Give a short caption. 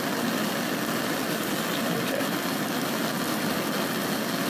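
Steady hiss of a Bunsen burner flame heating an evaporating basin of salt water that is boiling down nearly dry, with sizzling and a few faint ticks as the salt begins to spit.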